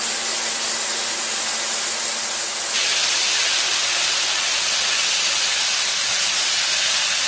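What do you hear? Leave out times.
Sandblaster nozzle blasting abrasive at small brass lighter parts to strip years of dirt.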